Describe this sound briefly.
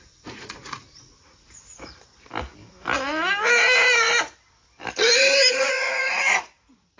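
Wild boar squealing in distress while being caught and held: a few faint scuffs and knocks.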